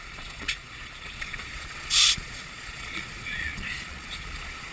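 A boat's engine running steadily under wind and water noise at sea, with a short hiss about two seconds in.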